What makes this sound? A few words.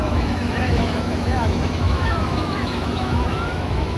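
crowd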